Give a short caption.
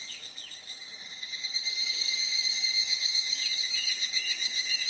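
Cicadas singing.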